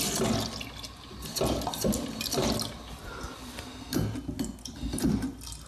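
Five dull knocks, about a second apart, over faint water sounds.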